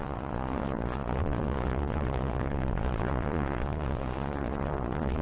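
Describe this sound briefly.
Airflow buffeting the microphone of a camera mounted on a hang glider in flight.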